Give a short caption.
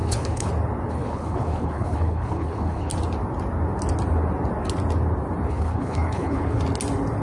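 Dominican amber rosary beads clicking lightly against each other as the strand is handled: scattered short ticks, some in quick little clusters, over a steady low hum.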